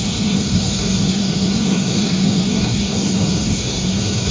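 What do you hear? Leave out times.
Steady high-pitched chorus of crickets and other insects.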